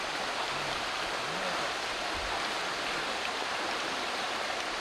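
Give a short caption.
Shallow forest stream rushing steadily over stones, a constant faint rush of water.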